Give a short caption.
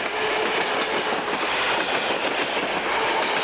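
Yellow NS electric multiple-unit train approaching and running past along the platform.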